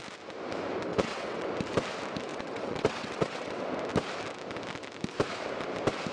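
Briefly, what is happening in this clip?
Aerial fireworks bursting in a rapid barrage.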